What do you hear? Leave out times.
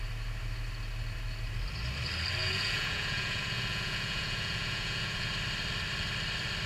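Diesel engine of a CAT D6K2 bulldozer running at idle.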